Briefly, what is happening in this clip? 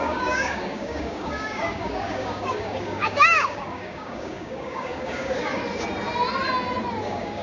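Young children's voices chattering and calling out in a large indoor hall.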